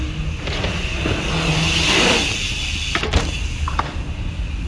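Bike rolling over skatepark concrete: a hiss of tyres and hub that swells and fades about two seconds in, with a sharp knock a little after three seconds and a few lighter clicks.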